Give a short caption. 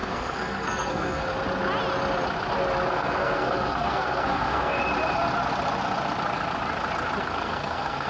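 Vintage Scammell Scarab three-wheeled tractor unit's engine running steadily as it drives along pulling a flatbed trailer, with voices in the background.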